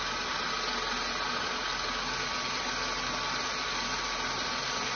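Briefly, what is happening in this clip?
Wood lathe running steadily with a turned wooden candlestick spinning while a strip of sandpaper is held against it, giving an even hiss over the motor's hum.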